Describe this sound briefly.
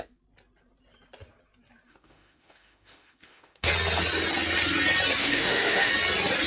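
Electric hand mixer running steadily.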